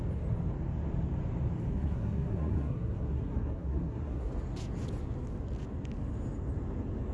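Steady low road and engine rumble inside a moving car's cabin, with a few short clicks about four and a half seconds in and again near the end.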